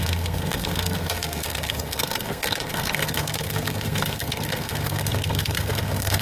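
Wood fire crackling in a fire pit, with irregular sharp pops and snaps, over a low steady hum.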